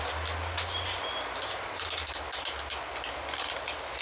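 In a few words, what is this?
foil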